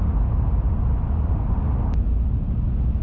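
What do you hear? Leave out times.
Low, steady running rumble of an N700-series Shinkansen bullet train, heard from inside the passenger cabin.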